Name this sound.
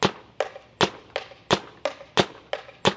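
paintball marker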